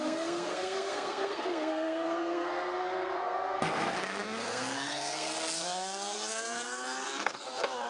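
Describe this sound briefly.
Race engines at full throttle accelerating hard, their pitch climbing steadily.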